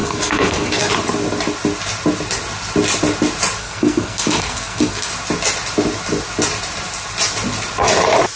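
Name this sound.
kitchen sink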